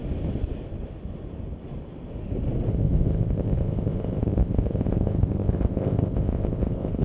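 Wind noise from the airflow over the camera microphone of a paraglider in flight: a low, gusty buffeting that grows louder about two seconds in.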